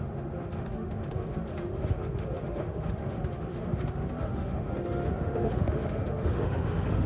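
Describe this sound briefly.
Side-by-side utility vehicle driving along a dirt trail: steady engine and ride noise with many small knocks and rattles.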